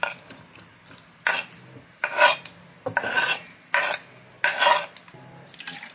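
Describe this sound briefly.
Knife scraping cubed raw salmon off a wooden cutting board into a stainless steel bowl.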